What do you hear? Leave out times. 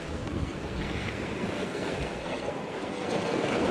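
Sea water washing against a rocky shore.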